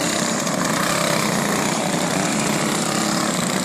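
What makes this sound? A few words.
kart engine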